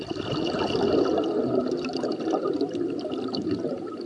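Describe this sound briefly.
A scuba diver's breathing heard underwater.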